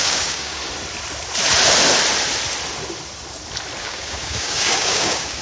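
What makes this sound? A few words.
waves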